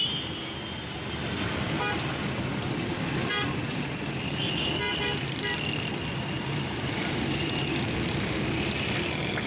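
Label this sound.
traffic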